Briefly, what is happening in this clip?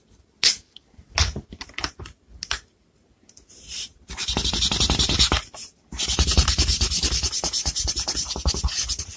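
A few scattered taps and clicks.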